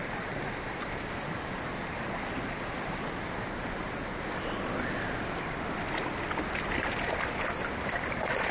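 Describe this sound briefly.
Hooked coho salmon splashing and thrashing at the surface of a shallow river, over the steady rush of the current.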